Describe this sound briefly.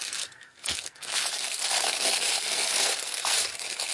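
Plastic bag crinkling and rustling as it is handled.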